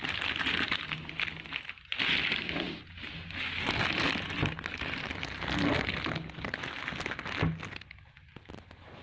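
Clear plastic protective bag crinkling and rustling as it is handled, a dense crackle that dies away about seven and a half seconds in, with a couple of sharp knocks along the way.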